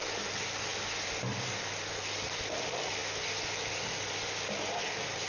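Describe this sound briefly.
Onions, green chillies, fenugreek leaves and ginger-garlic paste sizzling in hot oil in a kadhai, with a steady hiss.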